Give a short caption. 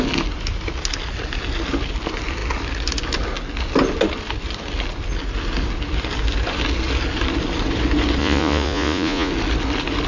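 Bicycle riding along a path, heard from the rider.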